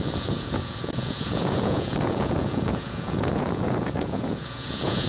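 Wind buffeting the microphone aboard a ship under way at sea, over a steady low rumble of ship engines and the rush of water along the hulls.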